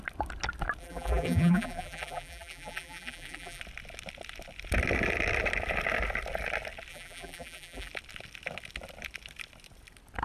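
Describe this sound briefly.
Water sloshing and gurgling around a spearfisher's submerged camera during a night freedive, muffled.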